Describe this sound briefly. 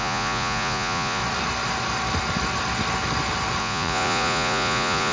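A CNC Bridgeport mill's end mill roughing a round aluminium housing.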